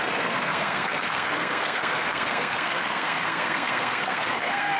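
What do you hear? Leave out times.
Rocky mountain stream running over and between rocks: a steady rush of water with small wavering gurgles now and then.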